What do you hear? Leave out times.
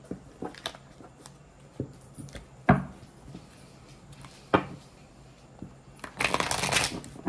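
A deck of tarot cards being handled and shuffled by hand.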